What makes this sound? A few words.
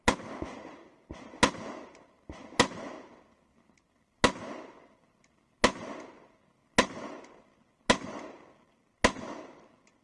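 pistol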